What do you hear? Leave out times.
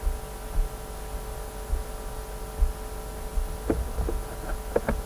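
Steady electrical hum made of several even tones.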